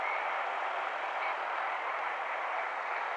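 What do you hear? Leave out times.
Steady drone of a Diamond single-engine light aircraft's piston engine at take-off power, heard from a distance as it takes off and climbs away.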